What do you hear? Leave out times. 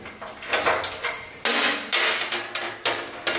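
Harbor Freight 4x6 band saw running with its gearbox cover off.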